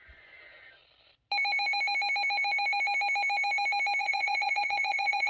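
Midland HH54 weather radio sounding its loud, rapidly pulsing alert tone, which starts suddenly about a second in after fainter radio audio. The alarm is set off by the required weekly test, which the radio has decoded as a severe thunderstorm warning.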